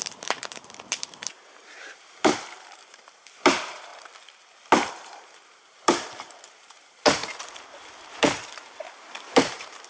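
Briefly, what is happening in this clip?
Wood being cut.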